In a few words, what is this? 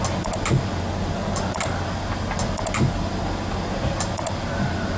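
computer clicks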